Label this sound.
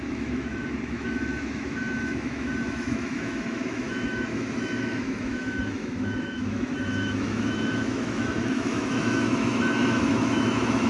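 motor grader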